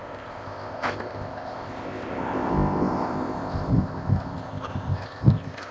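Engine of a water tanker truck running, with a rushing noise that builds in the middle and a low engine note rising in pitch near the end.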